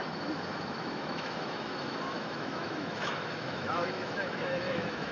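Steady city street noise of traffic, with faint distant voices talking now and then.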